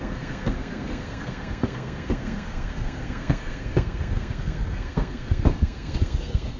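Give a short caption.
Railway coach running along the line: a steady low rumble.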